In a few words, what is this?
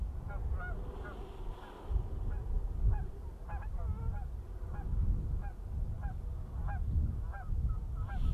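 geese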